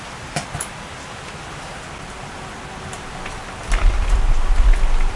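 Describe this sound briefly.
Steady rain falling on a tent.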